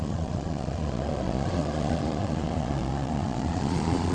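Ocean surf breaking and washing up the beach, mixed with wind on the microphone: a steady low rumble.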